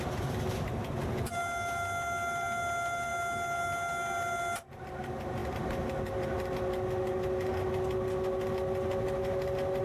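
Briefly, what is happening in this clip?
Cab noise of an FS E.656 electric locomotive under way, with a steady rumble and whine.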